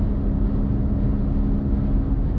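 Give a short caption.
Car driving at motorway speed: a steady rush of tyre and road noise with a low, even engine hum.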